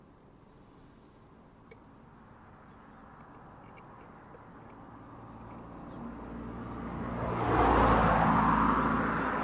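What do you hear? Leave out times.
A road vehicle passing close by on the bridge.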